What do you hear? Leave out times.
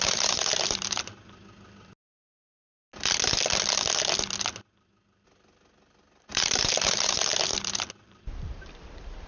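Plastic handheld water-game toys crunching and cracking under a car tyre.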